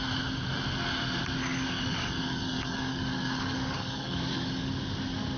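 Jet ski engine running steadily under load, pumping water up the hose to a flyboard, with a hiss of water jets and spray. The drone holds an even pitch throughout.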